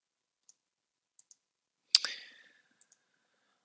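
A single sharp computer mouse click about halfway through, dying away within half a second, with a few much fainter ticks before and after it.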